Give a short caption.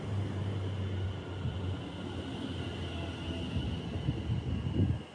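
A train running through a station.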